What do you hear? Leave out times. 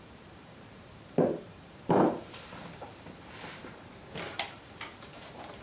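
A drinking glass set down on a wooden table with two knocks.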